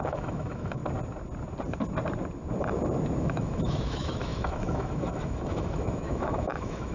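Wind rushing on the microphone in a small wooden river boat, with several short sharp knocks on the boat, the loudest about six and a half seconds in.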